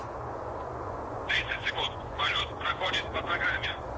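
A thin, tinny voice over a radio link, starting about one and a half seconds in, over a steady low hum and background noise.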